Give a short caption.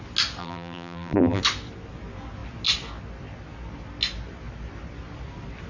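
Short sharp clicks and smacks of drinking and eating, about six in all.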